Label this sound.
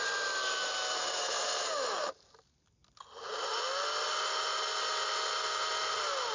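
chainsaw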